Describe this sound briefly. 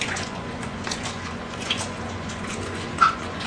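A dog chewing and biting pieces of beef.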